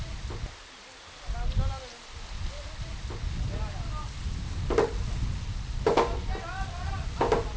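Three sharp hammer blows on timber in the second half, a little over a second apart, over a low rumble and faint background voices.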